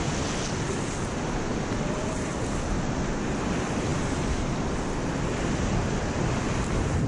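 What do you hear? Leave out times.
Wind on the microphone and water washing around a canoe's hull on flat water.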